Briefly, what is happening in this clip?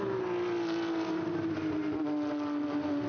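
Porsche 911 GT3 Cup race cars' flat-six engines running at racing speed around the circuit, several at once. The pitch rises and drops again and again as they work through the gears.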